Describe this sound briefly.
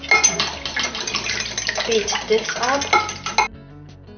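A metal fork beating an egg into half-and-half in a glass measuring jug: a few light taps.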